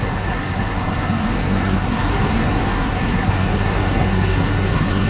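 Riding lawn mower's engine running steadily as the mower drives across the lawn.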